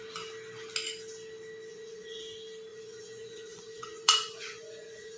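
Steel spoon clinking and scraping against a glass tumbler as crushed biscuit crumbs are spooned in: a few light clicks about half a second in, then one sharp ringing clink near the end, over a faint steady hum.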